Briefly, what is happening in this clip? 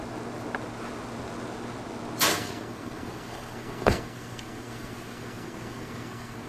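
Steady low electric hum from a running motor, with scattered sharp knocks and clacks as hard candy rope and tools are handled on the worktable, about ten in the first two-thirds and none after.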